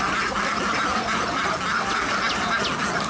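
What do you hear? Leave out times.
A large flock of white laying ducks quacking, many calls overlapping without a break.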